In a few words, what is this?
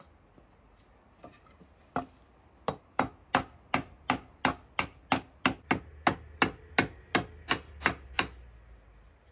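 wood shaving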